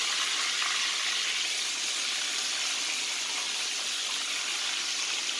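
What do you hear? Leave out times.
Breaded pork chops deep-frying in hot oil in a skillet: a steady, dense sizzle of bubbling oil.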